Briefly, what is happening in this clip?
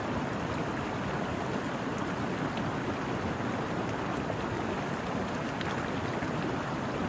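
A small brook running over rocks: a steady, even rush of water.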